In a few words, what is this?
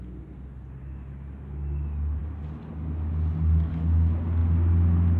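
engine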